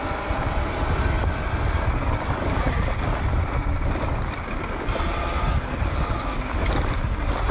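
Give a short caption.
Electric dirt bike riding on a dirt trail: wind buffeting the microphone over the whine of the electric motor, which rises and falls in pitch with speed.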